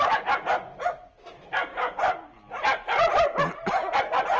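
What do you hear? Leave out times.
Many dogs barking and yipping over one another almost without a break, a pack eager to be fed as food is dished into bowls.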